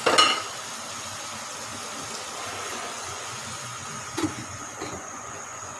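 Meatballs in masala sizzling in a frying pan over a high gas flame, a steady hiss, with a brief clink right at the start. About four and a half seconds in, a glass lid is set down on the pan with a short clatter and ring.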